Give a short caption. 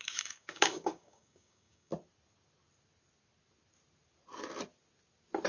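Short scratching and scraping strokes of a pen drawing marking lines on a Douglas fir block, and a steel rule being set down and shifted on the wooden workbench.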